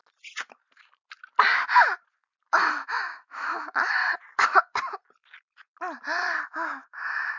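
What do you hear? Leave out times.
A woman's close-miked mouth and throat sounds.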